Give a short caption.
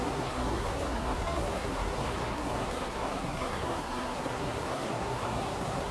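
Steady, even rushing noise with no distinct events, strongest in the low and middle range, with a soft rumble underneath.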